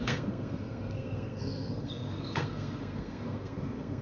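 A wide kitchen knife cutting through winter melon and knocking on a plastic cutting board: two sharp chops, about two seconds apart.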